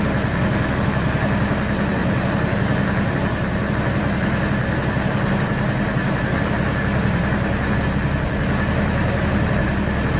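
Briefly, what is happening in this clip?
Air compressor feeding an airbrush, running steadily: a constant motor hum with a hiss of air over it.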